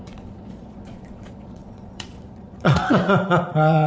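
Someone chewing a bite of a sandwich on a crusty roll: soft, wet chewing with small crunchy clicks and one sharper crackle a little past two seconds in. About three seconds in, a loud voice sounds out.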